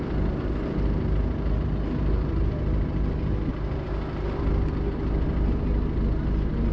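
Tuman-3 self-propelled sprayer's engine running steadily, heard from inside the cab, while its hydraulics unfold the spray boom.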